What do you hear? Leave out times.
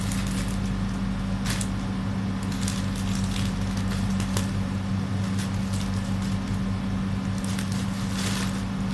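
Plastic courier pouch crinkling and tearing as it is pulled open by hand, with scattered sharper crackles, over a steady low hum.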